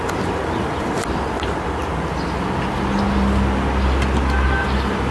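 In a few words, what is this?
stove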